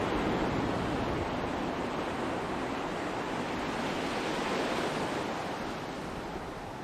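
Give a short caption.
Shoreline waves washing with wind buffeting the microphone.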